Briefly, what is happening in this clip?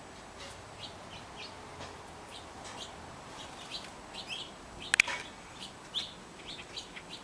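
Small birds chirping.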